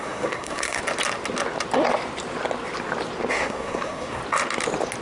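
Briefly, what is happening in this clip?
A cat eating from a stainless steel bowl.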